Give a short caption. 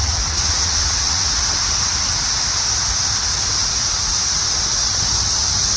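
Steady high-pitched chorus of insects in summer woodland.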